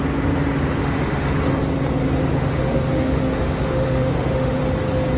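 Hunter Passport III ceiling fan running with only a steady low hum and a few faint steady tones, no clicking or rattling.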